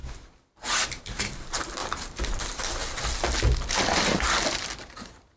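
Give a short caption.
Plastic shrink wrap being torn and crinkled off a sealed trading card box, with a few handling knocks first.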